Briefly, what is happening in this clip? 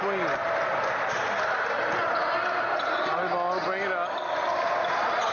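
A basketball being dribbled and bouncing on a hardwood gym floor during a game, in the echo of a large hall.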